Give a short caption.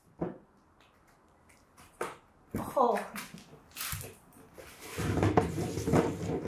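Tennis shoes stomping on the edge of a Gamma Seal lid on a plastic bucket: an irregular series of sharp thuds and cracks as the lid's ring is forced down onto the bucket rim.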